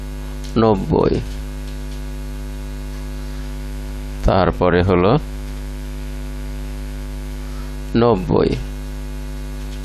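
Steady electrical mains hum on the recording, a constant buzz with many evenly spaced overtones. Three short bursts of a man's voice speaking Bengali number words sit over it and are louder than the hum.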